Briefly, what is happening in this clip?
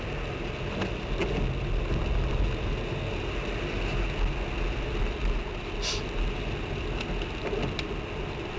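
Car driving on a wet road, heard from inside the cabin: a steady engine rumble and tyre noise, with a few sharp clicks here and there.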